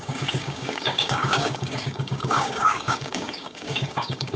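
A metal spoon stirring and scraping thick tomato-onion masala in a metal kadai, with sharp clinks of the spoon against the pan. Under it runs a low hum that pulses about ten times a second.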